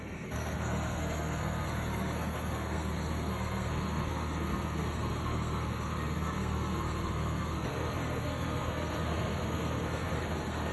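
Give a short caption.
Gleaner combine's engine idling steadily, a low even hum.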